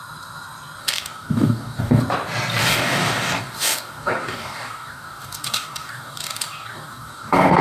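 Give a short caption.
Scattered sharp knocks of a kitchen knife and vegetables on a wooden cutting board, with cut pieces set down on a plate, about nine knocks in all at uneven intervals. A faint steady hum runs underneath.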